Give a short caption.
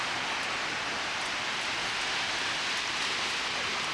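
Windstorm blowing through trees and shrubs.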